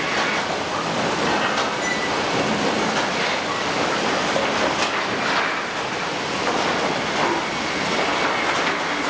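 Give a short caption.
Sawmill lumber stacker and board conveyors running: a steady mechanical clatter of chains and boards, dense with small knocks and rattles, with a faint whine at times.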